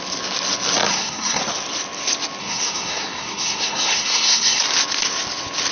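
Plastic packaging and bubble wrap crinkling and crackling in a string of small irregular ticks as it is handled, with one sharper click about four and a half seconds in.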